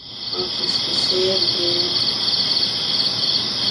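Crickets chirping: a steady high trill pulsing in quick, regular groups, cut off for an instant at the start.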